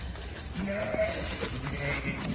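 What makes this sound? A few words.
sheep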